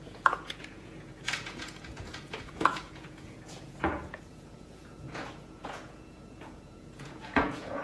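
Plastic spatula scraping and tapping against a plastic mixing bowl and small plastic jars as thick homemade body lotion is scooped out: a scatter of short clicks and knocks at irregular intervals, the loudest about two and a half seconds in and near the end.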